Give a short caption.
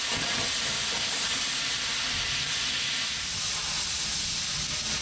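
Oxy-fuel cutting torch blowing its cutting jet through the steel plate of a loader bucket.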